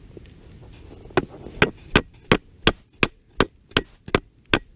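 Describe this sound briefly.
Wooden baton striking the spine of a knife, driving the blade into a stick to cut a pot hanger notch.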